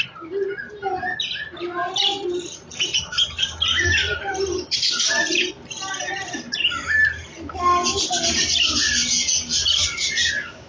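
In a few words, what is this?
budgerigar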